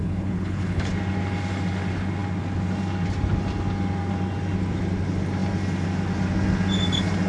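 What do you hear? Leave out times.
Dewulf RA3060 self-propelled potato harvester at work lifting potatoes, its 310 hp Deutz six-cylinder diesel running as a steady low drone, with two steady whining tones from the machinery above it and a few faint ticks.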